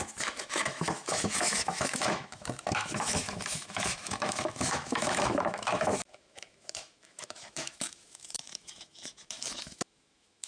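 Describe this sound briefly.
Clear plastic window and cardboard of a doll box crinkling and tearing as it is ripped open by hand.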